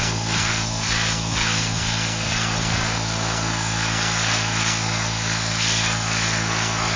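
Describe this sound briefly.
Small airbrush compressor running with a steady hum, while a dual-action gravity-feed airbrush hisses as it sprays paint.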